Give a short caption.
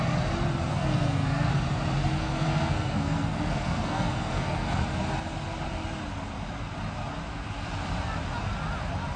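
Farm tractor's diesel engine running hard under heavy load as it drags a weight-transfer pulling sled.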